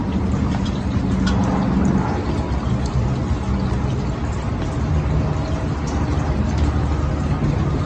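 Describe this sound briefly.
Rain falling on a swimming pool and its wet concrete deck: a steady patter, with a few sharper single drips now and then.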